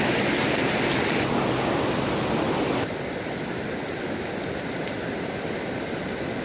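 Fast-flowing river water rushing steadily. About two and a half seconds in it drops abruptly to a quieter, less hissy wash.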